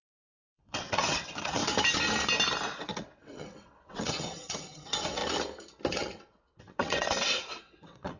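Loud metallic clinking and clattering in several runs of one to two seconds with short breaks, starting about half a second in.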